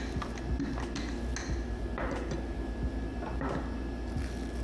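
Wooden rolling pin working dough on plastic wrap over a countertop: about six light, irregular knocks and clicks as the pin bumps and is shifted on the counter.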